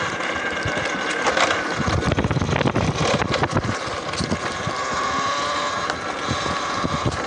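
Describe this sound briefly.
Electric bike riding along a dirt trail: a steady, faint motor whine.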